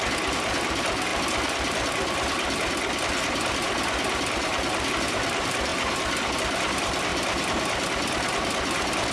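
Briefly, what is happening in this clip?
Band sawmill machinery running steadily with no log in the cut: an even, fast mechanical clatter with a steady hum that does not change.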